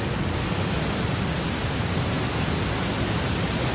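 Niagara's Horseshoe Falls pouring down just outside a rock tunnel portal behind the falls: a loud, steady rush of falling water, heaviest in the low end.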